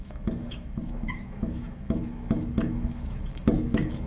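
Marker tip squeaking and tapping on a glass lightboard while a word is written: faint, rapid short high-pitched squeaks, several a second.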